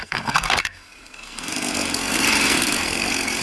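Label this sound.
motorcycle engine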